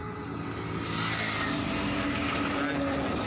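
A motor vehicle passing close by on the highway, its engine drone steady and its tyre and road rush swelling about a second in.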